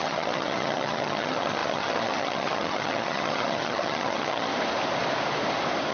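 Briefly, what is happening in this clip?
Floodwater rushing down a shallow, sandy creek bed: a steady, even rush of running water.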